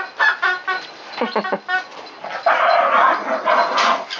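Small dogs yipping and barking in play over their new toys, with a quick string of short yips in the first two seconds and a rougher, noisier stretch in the second half.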